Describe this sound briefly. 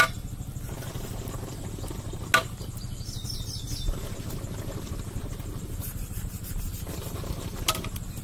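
Kitchen knife chopping raw chicken pieces on a wooden log.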